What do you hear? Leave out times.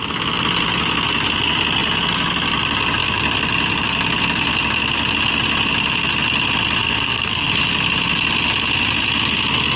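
Tractor-mounted harvester running steadily under load: the Massey Ferguson 7250 DI tractor's diesel engine driving the threshing drum and blower, with a constant high whir over the engine.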